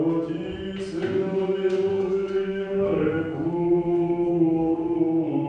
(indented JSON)
{
  "title": "Bielsk Podlaski, Polska - μακαριοι (5,3-10)",
  "date": "2013-07-10 10:25:00",
  "description": "Academic Church of the Holy Trinity at Iconographic School in Bielsk Podlaski. Divane Liturgy - fragments, celebrated by o.Leoncjusz Tofiluk, singing Marek",
  "latitude": "52.78",
  "longitude": "23.19",
  "altitude": "143",
  "timezone": "Europe/Warsaw"
}